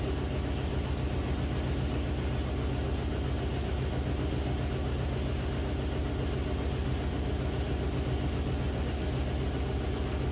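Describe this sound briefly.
GE GTW720BSN0WS top-load washing machine running mid-cycle: a steady motor hum and drum drone, picked up through the lid.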